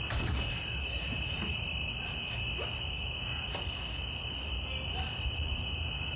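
Crickets trilling in a steady high-pitched night chorus, with a single thump about half a second in.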